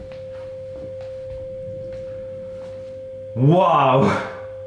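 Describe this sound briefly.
Steady pure 525 Hz sine tone played through a small Bluetooth speaker.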